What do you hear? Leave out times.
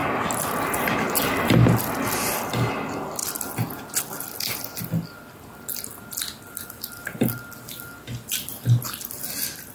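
A person chewing a mouthful of rice and fried fish eaten by hand, with many small wet mouth clicks and smacks.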